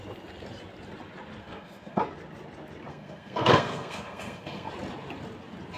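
Matchbox house burning, its match heads flaring in two short bursts about one and a half and three and a half seconds in, the second the louder. A steady background rumble runs underneath.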